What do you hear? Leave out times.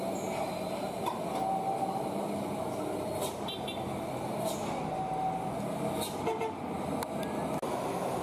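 Heavy diesel dump trucks running through a tight hairpin bend, their engines a steady dense rumble, with short horn toots now and then and people's voices over the traffic.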